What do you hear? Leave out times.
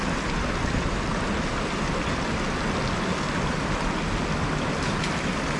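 Steady outdoor hiss with a low rumble.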